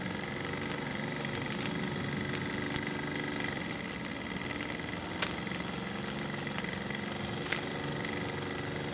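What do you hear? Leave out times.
Miniature brass model steam engine running fast on steam from a small burner-heated boiler: a steady buzzing hum whose pitch wavers a little.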